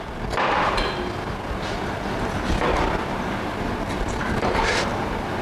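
Kitchen knife cutting a green pepper on a cutting board: one sharp knock of the blade on the board about half a second in, then a few soft cuts.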